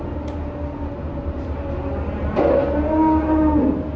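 A Limousin calf mooing once, a single loud call starting about two and a half seconds in and lasting a little over a second, over a steady low mechanical drone from the idling livestock truck.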